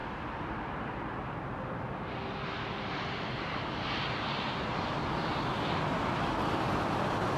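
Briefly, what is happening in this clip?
Trains running on nearby tracks.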